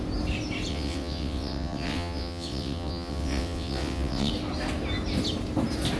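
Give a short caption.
Small birds chirping.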